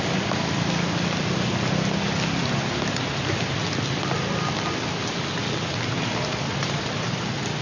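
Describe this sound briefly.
Steady hiss of rain pattering on forest leaves, with scattered faint drips.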